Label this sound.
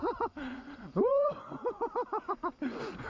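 laughter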